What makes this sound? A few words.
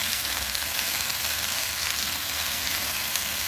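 sizzling steak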